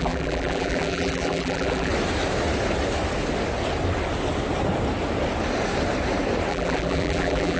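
Sea waves washing against volcanic basalt rocks along the shore: a steady, even wash of surf.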